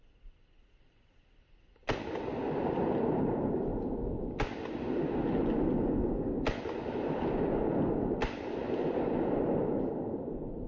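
Four shotgun shots, about two seconds apart, each followed by a long rumbling echo.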